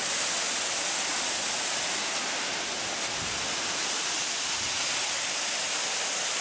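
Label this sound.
fountain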